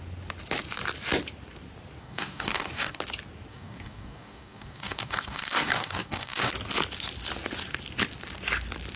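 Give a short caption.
Hands working slime and bead-filled floam: crackling, sticky handling sounds as it is squeezed from plastic tubs and pulled, in several bursts with quiet gaps.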